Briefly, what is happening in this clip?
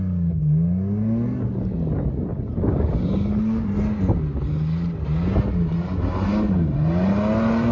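Off-road Mitsubishi Pajero's engine revving hard as the 4x4 churns through a deep mud rut with its wheels spinning and throwing mud. The engine pitch rises and falls again and again as the throttle is worked.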